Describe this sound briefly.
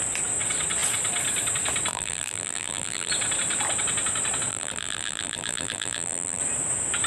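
Insects calling: a steady high-pitched drone.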